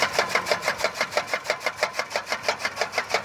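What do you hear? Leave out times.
Electric-motor-driven chaff cutter chopping green fodder.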